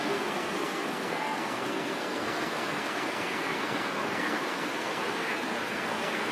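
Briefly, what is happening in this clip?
Lionel model trains running around the layout's track: a steady rushing hiss and rumble of the locomotives and cars rolling on the rails.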